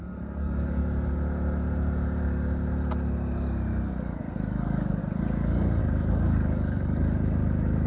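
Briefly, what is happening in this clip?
Hero HF Deluxe's single-cylinder four-stroke engine running under load as the motorcycle rides through soft sand.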